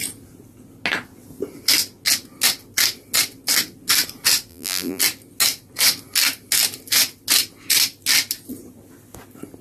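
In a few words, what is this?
spice grinder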